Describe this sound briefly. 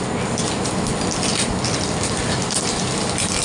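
Hands mixing Maggi noodles.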